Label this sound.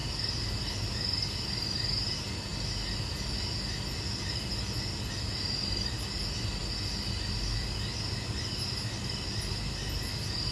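insects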